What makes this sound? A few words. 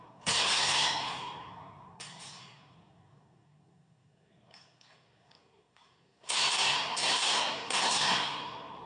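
airsoft gun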